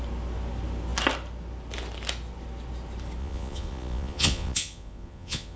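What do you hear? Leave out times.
A few short, sharp clicks of small tools at work.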